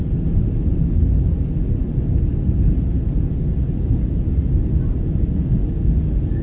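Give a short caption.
Steady low rumble of a jet airliner's engines and airflow heard inside the passenger cabin while climbing out after takeoff.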